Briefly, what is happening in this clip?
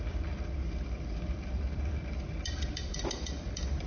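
Steady low hum of laboratory equipment.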